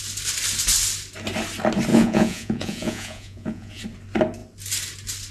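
Aluminium foil crinkling and rustling as a ball of dough is pressed down on it, with a few light knocks from a plastic mixing bowl being handled.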